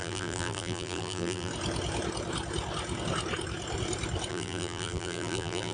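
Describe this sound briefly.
A fishing boat's engine running steadily at low speed, a constant drone with light clicking over it.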